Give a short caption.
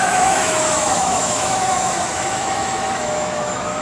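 Whine of a radio-controlled model jet's 80mm electric ducted fan, run on a 6S battery, in flight.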